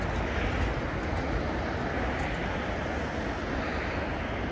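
Steady urban road traffic noise: a continuous hiss and rumble of cars and tyres passing on a busy city road.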